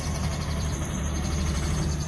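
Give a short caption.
A metal serving spoon clinking against a ceramic bowl as curry is ladled in.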